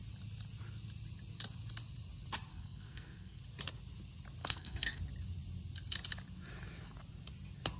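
Metal clinks and scrapes as a wire T-post clip is hooked around a steel T-post and twisted tight onto woven wire fencing with a hand clip-bender tool. The sharp clicks come in a cluster about halfway through and another near the end.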